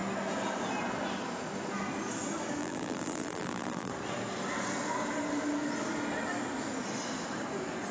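Steady din of a busy ice rink: skate blades scraping and gliding on the ice, with a few brief sharper scrapes, over indistinct voices.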